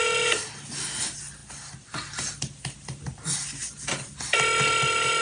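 Telephone ringback tone heard over the dialer's speaker: a ring that stops just under half a second in, then after a four-second pause a second ring of about two seconds near the end. The outgoing call is still ringing, not yet picked up. Faint clicks and rustles in between.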